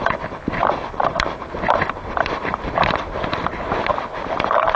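A person's footsteps walking at a steady pace, about two steps a second, each a short sharp scuff on the ground.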